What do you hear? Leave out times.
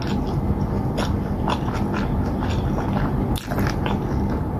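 Close-miked mouth sounds of eating fufu with soup and meat by hand: wet chewing, lip smacks and frequent small clicks, over a steady low hum.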